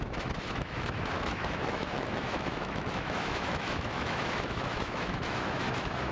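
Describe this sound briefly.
Steady wind rush on the microphone of a camera mounted on a moving motorcycle, with the bike's engine and road noise blended underneath.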